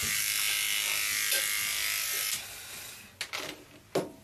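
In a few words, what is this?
hair clipper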